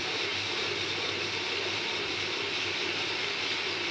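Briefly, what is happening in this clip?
Metal lathe running, its chuck spinning a workpiece at speed with the cutting tool at the work: a steady mechanical noise.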